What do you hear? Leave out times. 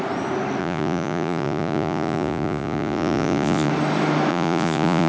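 EP09 electric locomotive accelerating out of the station and passing close.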